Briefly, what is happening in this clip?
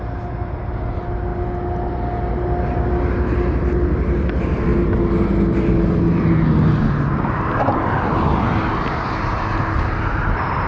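Road traffic passing: several vehicles go by one after another as swells of tyre and engine noise, and one early on gives a tone that drops in pitch as it passes.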